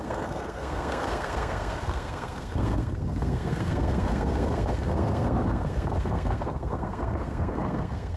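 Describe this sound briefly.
Wind buffeting the phone's microphone while skiing downhill, a rough, rumbling rush with the hiss of skis on packed snow.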